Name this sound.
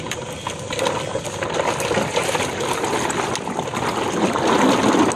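water splashing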